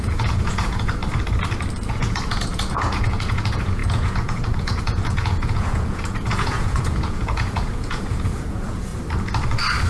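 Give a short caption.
Typing on laptop keyboards: irregular runs of clicking keystrokes over a steady low room hum.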